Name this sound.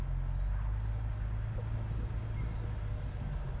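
car engine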